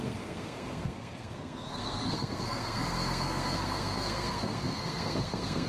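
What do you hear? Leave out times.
Fire truck's engine running as it drives, with road and wind noise rushing past.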